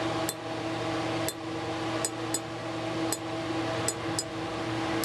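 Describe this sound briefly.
Steel ball bearing dropped again and again onto a repaired Vulcan anvil's face.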